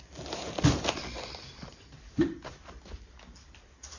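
Handling noise around a large cardboard furniture box: rustling and light knocks, with one sharp thump about a second in.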